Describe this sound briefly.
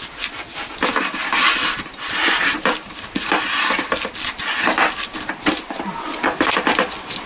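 Silicone spatula stirring sticky flaked coconut and condensed milk in a porcelain bowl: irregular clicks and taps as the spatula knocks and scrapes the bowl, over soft mixing noise.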